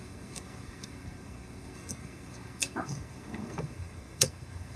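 A few faint, sharp clicks of small metal engine parts being handled and fitted by hand, the loudest just before three seconds and again past four seconds, over a low steady hum.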